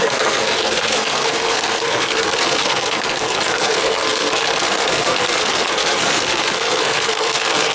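Heavy rain hitting a car's roof and windshield, heard from inside the cabin as a dense patter of drops, over a steady hum from the car.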